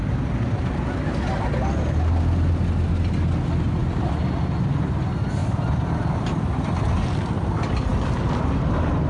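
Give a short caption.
Steady road traffic on a busy highway, with cars, motorbikes and trucks passing close by.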